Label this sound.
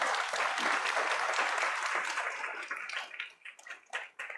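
applause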